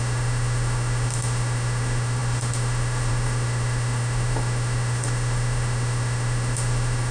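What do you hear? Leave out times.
Computer mouse clicking, about ten scattered sharp clicks, some in quick pairs, over a steady low electrical hum.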